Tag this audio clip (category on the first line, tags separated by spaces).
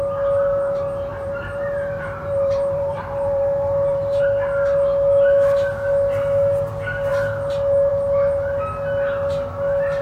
Sound effects > Other mechanisms, engines, machines
disaster siren test tornado warning